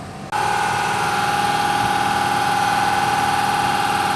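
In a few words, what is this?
machine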